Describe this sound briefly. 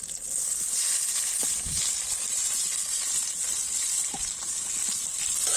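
Sliced onions sizzling in hot oil in a kadai, with a perforated metal ladle clicking and scraping as they are tipped in and stirred.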